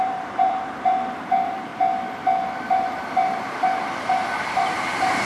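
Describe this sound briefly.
Japanese level-crossing warning bell ringing in a fast, even rhythm while a train passes at high speed.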